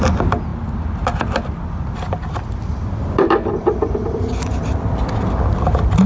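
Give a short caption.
Flathead screwdriver scraping and clicking against a rubber fuel-tank grommet and the plastic tank as the grommet is pried out, in scattered irregular clicks.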